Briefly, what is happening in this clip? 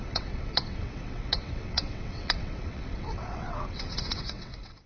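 Superb lyrebird calling: quick chirps and a slurred, sliding whistle.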